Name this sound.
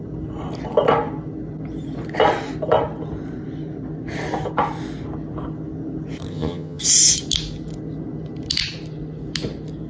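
ice dispenser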